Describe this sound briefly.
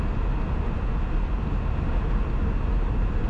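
Steady low rumble of tyre and wind noise from a car driving at highway speed on the interstate.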